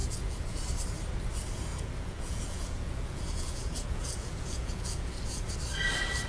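Gloved fingers rubbing and scraping at the black deposit inside a cut-open steel car oil filter canister, in uneven scratchy strokes over a steady low hum.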